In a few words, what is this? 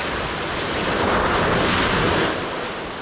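ocean waves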